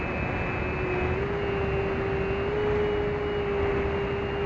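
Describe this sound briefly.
Electric motor and propeller of an FPV plane in flight: a steady whine over wind rush on the onboard microphone. The pitch steps up slightly a few times as the throttle changes.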